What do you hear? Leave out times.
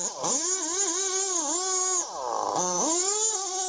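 Large two-stroke chainsaw cutting into the trunk of a huge tree, running hard throughout, its engine pitch wavering up and down as the chain bites and eases in the wood.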